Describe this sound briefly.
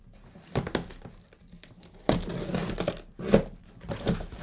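A cardboard shipping box being opened by hand.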